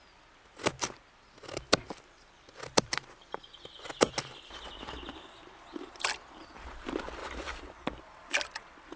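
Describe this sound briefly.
Knife cutting a carrot on a board.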